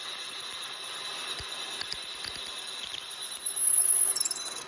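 Milling machine spindle driving a long tapping drill down a head-stud hole in a Cosworth YB 200 cast-iron block: the drill cutting with a steady high tone and fast rattling chatter, which stops about four and a half seconds in.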